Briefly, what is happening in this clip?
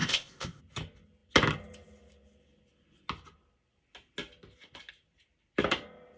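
Strips of tape pulled from a roll and pressed onto a cardstock panel, with scattered taps, rustles and knocks of paper being handled on a tabletop.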